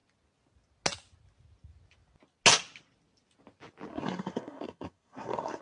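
Two pellet pistol shots about a second and a half apart, each a short sharp crack, the second louder. They are followed by a few seconds of rustling handling noise.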